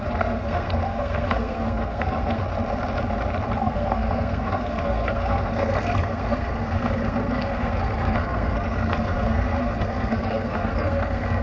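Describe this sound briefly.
Wind rumbling on the microphone of a camera on the move, with a faint steady hum underneath.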